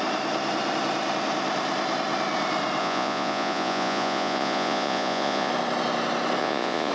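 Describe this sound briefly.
Radio-controlled MAN 8x8 truck driving under load.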